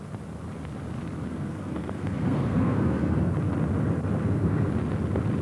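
Drone of the Tu-4 bomber's four radial piston engines in flight: a steady, noisy rumble that grows louder about two seconds in.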